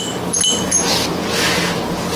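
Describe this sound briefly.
Small metal engine parts and hand tools being handled: a scattered series of sharp metallic clinks, each with a brief ring, while a lawn mower engine's flywheel nut and starter cup are taken off.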